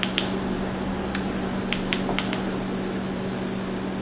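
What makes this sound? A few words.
remote control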